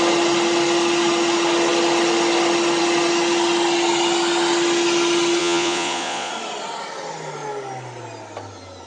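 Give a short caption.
Hoover central vacuum running with its single three-stage motor and Quadraflex power nozzle, pretty loud with a steady whine; the unit has no muffler and is not vented outside.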